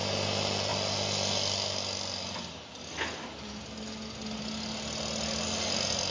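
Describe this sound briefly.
Two-stroke engine of a STIHL backpack mist blower running steadily while it blows out a spray mist.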